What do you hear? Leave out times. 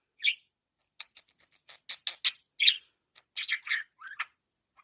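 A green budgerigar chattering.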